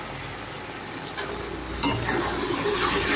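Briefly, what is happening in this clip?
Paneer sabzi sizzling in a steel kadhai as a steel spatula stirs it, with a few sharp clinks of spatula on pan.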